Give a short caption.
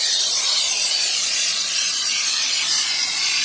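Aerosol can of expanding spray foam hissing steadily as foam is sprayed out through its straw nozzle.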